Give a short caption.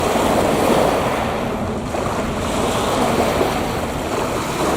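Outdoor waterside wind and water.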